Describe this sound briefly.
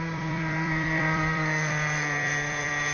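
An engine running steadily at a constant speed.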